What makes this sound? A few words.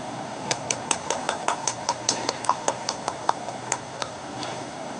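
clicking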